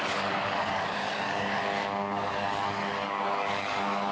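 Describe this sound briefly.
Single-engine floatplane's engine and propeller running as the plane skims across the water on its floats.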